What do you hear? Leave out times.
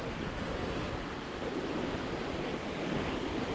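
Ocean surf breaking on the beach, mixed with wind buffeting the microphone: a steady rush of noise.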